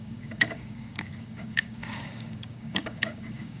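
About five light, sharp clicks at uneven intervals: a loom hook and rubber bands tapping against the plastic pegs of a Rainbow Loom. A low steady hum runs underneath.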